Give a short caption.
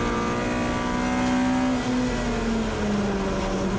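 Honda Civic race car's B-series VTEC four-cylinder heard from inside the cabin at full throttle.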